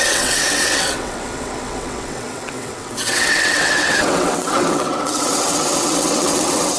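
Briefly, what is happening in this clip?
A parting tool cutting into a wooden vase spinning on a Vicmarc wood lathe, parting it off at the base. The loud hissing cut comes in two spells.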